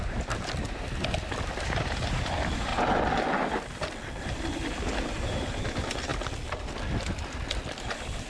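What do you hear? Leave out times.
Mountain bike rolling fast down a dirt singletrack, with heavy wind buffeting on the camera microphone and the rumble and rattle of the bike over the trail.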